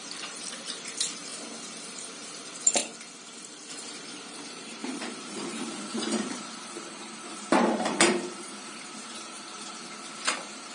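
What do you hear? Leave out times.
Kitchen worktop handling: scattered knocks and clinks of glass jars and dishes.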